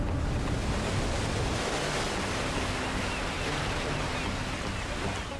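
A steady rushing noise spread across the whole range, with a low rumble in the first half-second.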